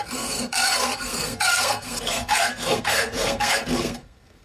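Hacksaw sawing back and forth through a forged steel hinge blank held in a vise, about two strokes a second, cutting the slots that separate the hinge knuckles. The strokes stop near the end.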